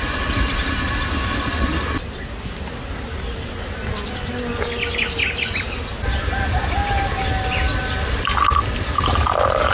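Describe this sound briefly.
Herbal tea poured from a glass teapot into a glass tumbler.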